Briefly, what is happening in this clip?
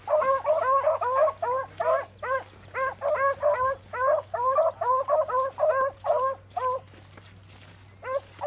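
Beagles baying in quick, short, repeated calls while running a rabbit's scent trail.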